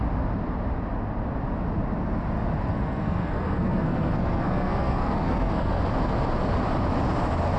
& Dean Keaton, Austin, TX, USA - Storm Drain Under Interstate
Recorded with a pair of DPA 4060s and a Marantz PMD661
11 November 2015, 19:50